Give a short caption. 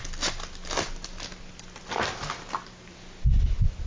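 Plastic trading-card pack wrapper crinkling and tearing as it is ripped open by hand, in two spells of sharp crackles.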